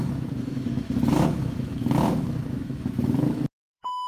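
Yamaha Mio scooter with a built 215cc engine running on the stand and blipped up three times in quick revs, settling back to a lumpy idle between. It cuts off abruptly, and a steady beep tone starts about four seconds in.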